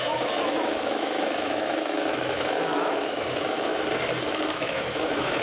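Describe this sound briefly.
Electric hand mixer running steadily, its beaters whipping cream in a glass bowl.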